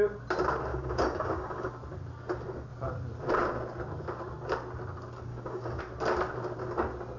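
Rod hockey game in play: the rods rattle and slide in the table, and the figures clack against the puck and the boards in irregular knocks, the sharpest a little over three seconds in. A steady low hum runs underneath.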